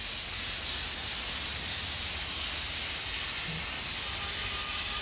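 Steady city street traffic noise: cars and other vehicles passing on a busy road, an even rumble and hiss with no single event standing out.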